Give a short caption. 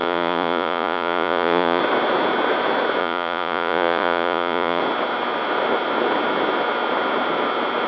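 Electric motor and propeller of a radio-controlled FPV model plane in flight: a steady whine over a hiss of rushing air.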